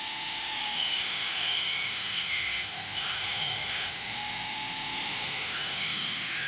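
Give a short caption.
Electric angle grinder with a cutoff disc cutting through a steel strip.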